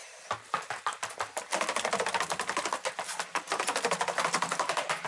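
Footsteps going down bare stairs, with clothing rustling against the microphone: a fast, uneven run of clicks and light thuds that picks up about one and a half seconds in.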